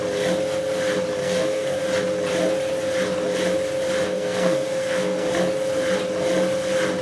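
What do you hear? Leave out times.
Eudora Goldkind EU 340 front-loading washing machine on a rinse cycle: the drum motor runs with a steady whine while the wet laundry tumbles in the drum.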